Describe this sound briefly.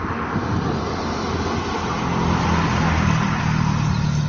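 Steady road traffic from cars on a city avenue.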